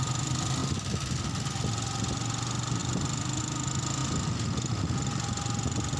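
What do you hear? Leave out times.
Engine of a small road vehicle running steadily while driving along a paved road, a constant low hum with road and wind noise over it.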